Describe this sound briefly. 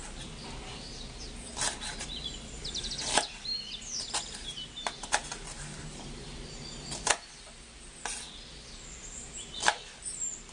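Kitchen knife cutting red and green bell peppers on a wooden cutting board.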